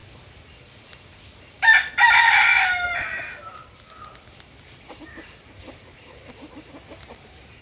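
A rooster crows once, about two seconds in: a short first note, then a long call that falls away at the end.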